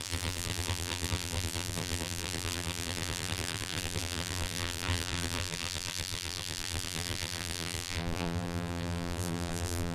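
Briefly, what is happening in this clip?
Sandpaper, 220 grit, rubbed by hand over a wooden gun stock in quick back-and-forth strokes, with a few short pauses. It is smoothing a glued break and its putty fill down flush with the wood.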